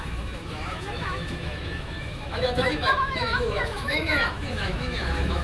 丸正鮮魚行, Minsheng Rd., Houli Dist. - Seafood selling
Seafood selling
Binaural recordings
Sony PCM D100+ Soundman OKM II